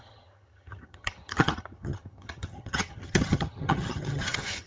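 A cardboard product box being opened by hand: irregular clicks and scrapes of the cardboard flaps, a louder handling cluster about three and a half seconds in, and a rustle of packaging near the end.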